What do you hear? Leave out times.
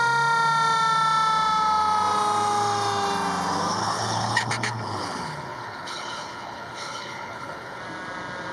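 Fire truck engines rumbling as the trucks pull out.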